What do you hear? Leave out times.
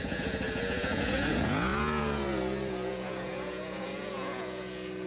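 ATV engines.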